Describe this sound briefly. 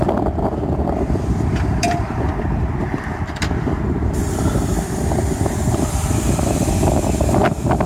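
Wind buffeting the microphone: a continuous, irregular low rumble with a couple of faint ticks.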